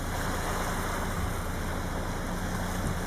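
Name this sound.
waves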